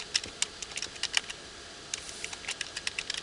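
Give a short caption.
Typing on a computer keyboard.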